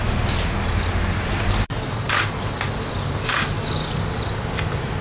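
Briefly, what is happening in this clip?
Outdoor ambience.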